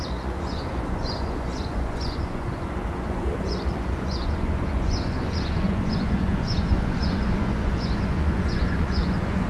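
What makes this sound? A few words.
diesel locomotive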